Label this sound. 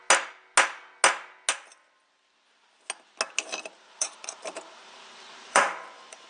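hammer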